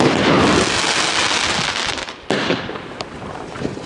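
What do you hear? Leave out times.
Blackboxx Heyloo 13-shot, 30 mm fireworks cake (battery) firing.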